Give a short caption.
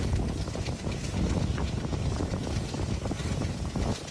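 Passenger train running behind a WDP3A diesel locomotive: the loco's ALCO diesel engine chugging in a low pulsing rumble, with wheels clattering on the rails and wind on the microphone.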